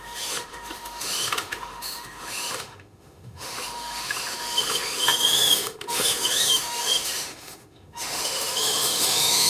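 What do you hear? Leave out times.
1/16-scale RC crawler on a WPL chassis driving: the small electric motor and geared drivetrain whine with a ratcheting, grinding rattle, and the tyres scrub and bump over a wooden floor and rubber rings. It stops and starts several times.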